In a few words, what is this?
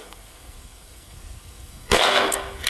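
revolver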